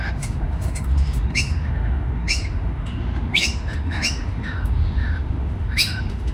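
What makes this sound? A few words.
lorikeet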